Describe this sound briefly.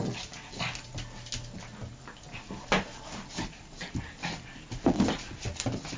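A Pekingese and a golden retriever play-fighting at close range.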